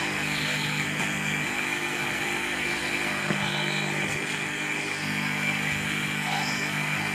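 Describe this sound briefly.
A steady mechanical hum made of several low tones under a high whine, like a motor running.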